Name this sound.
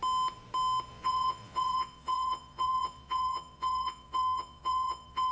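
alarm clock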